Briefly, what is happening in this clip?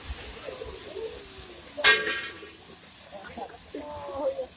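Grease fire erupting into a fireball as water hits burning cooking grease.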